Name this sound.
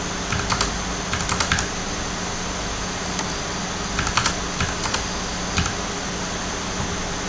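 keyboard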